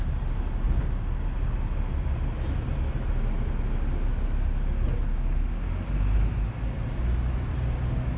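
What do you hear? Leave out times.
Hong Kong double-decker tram running along its street tracks, heard from on board: a steady low rumble of the car and its wheels on the rails.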